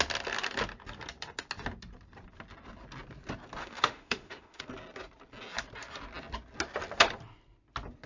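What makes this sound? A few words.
plastic packaging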